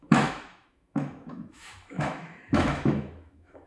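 A run of knocks and thuds, about six, as a Dobsonian telescope tube is lowered into its rocker base and its altitude bearings settle into place. The loudest knocks come about a third of a second in and right at the end.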